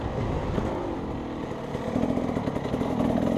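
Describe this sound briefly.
KTM 250 SX two-stroke dirt bike engine running steadily at low speed, heard from the rider's helmet.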